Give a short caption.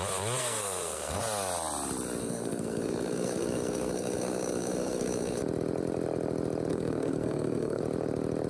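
Homelite Super 2 two-stroke chainsaw running.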